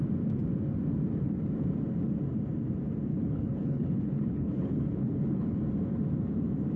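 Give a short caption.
Steady engine and airflow drone inside the cabin of an Airbus A321-200 in flight, heard from a window seat. It is a dense, even low rumble with a faint steady hum over it.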